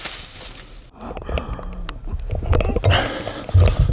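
A compound bow being shot: a single sharp snap with a brief metallic ring about three seconds in. Soft rustling comes before it and a few dull thumps follow.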